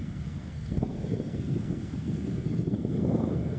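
Motorcycle engine running under way, mixed with a rumble of wind over the microphone, growing louder about half a second in.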